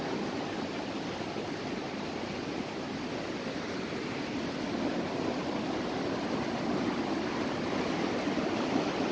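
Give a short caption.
Steady rush of water from a small waterfall spilling in thin strands over a mossy rock face.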